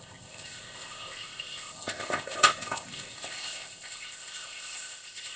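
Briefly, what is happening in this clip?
Kitchen spray tap running into a stainless steel pot of meat in a steel sink, water splashing and being poured off, with a few sharp knocks of the pot against the sink.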